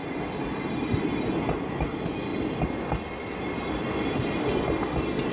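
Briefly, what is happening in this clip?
Sleeper express 'Akebono' blue-train coaches rolling along the platform, wheels clicking sharply over the rail joints above a steady rumble.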